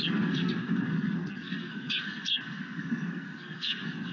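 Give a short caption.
Osprey calling: short, sharp, high whistled chirps.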